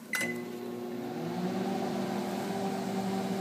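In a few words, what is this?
microwave oven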